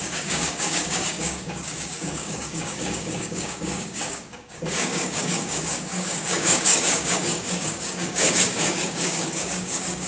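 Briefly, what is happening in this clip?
Sandpaper rubbed by hand back and forth over a wooden cabinet's surface in quick rasping strokes, pausing briefly a few times: the wood is being sanded back before painting.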